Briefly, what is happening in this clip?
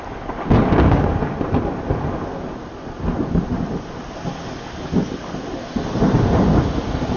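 Thunderstorm: rolling thunder rumbling several times over steady rain that grows louder.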